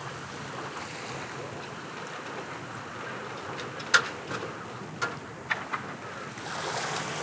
Harbor ambiance
OKM II binaural capsules
ZoomH5
Senheiser MKE600